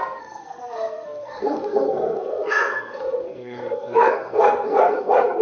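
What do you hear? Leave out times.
Dogs barking almost without pause in a shelter kennel block, many barks overlapping, with brief lulls.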